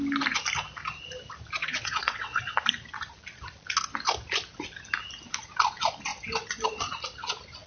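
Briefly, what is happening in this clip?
Raccoons chewing and crunching food close up: a faint, irregular run of small crisp crunches and clicks.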